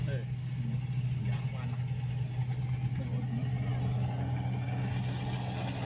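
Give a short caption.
New Holland 8060 combine harvester's diesel engine running steadily as the machine drives along a road, a loud, even low drone, with motorcycle engines close by.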